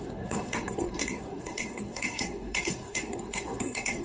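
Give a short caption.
A metal spoon clinks against a ceramic mug in quick, repeated taps as coffee is stirred.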